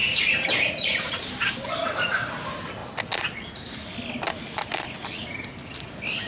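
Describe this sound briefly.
Small birds chirping and twittering.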